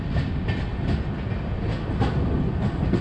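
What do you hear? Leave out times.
Durg Humsafar Express coaches running on the line, heard from aboard: a steady low rumble of wheels on rails with scattered clicks over the rail joints.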